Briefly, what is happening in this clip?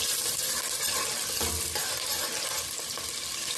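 Diced onion and whole spices sizzling in hot oil in a stainless steel pot.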